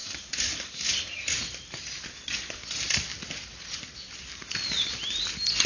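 Light footsteps and sandal scuffs on a concrete yard, with a few bird chirps about four and a half seconds in.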